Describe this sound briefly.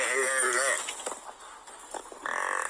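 Gemsbok (oryx) bellowing in distress over and over while a pack of African wild dogs attacks it.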